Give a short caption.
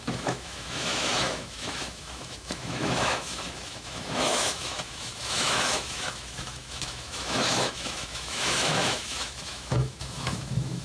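A foam-soaked sponge being squeezed and kneaded in a sink full of thick lather.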